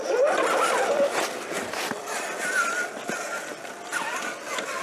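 Whine of an RC4WD Trail Finder 2 scale rock crawler's electric motor and gearbox, rising and falling in pitch with the throttle, with scattered sharp clicks.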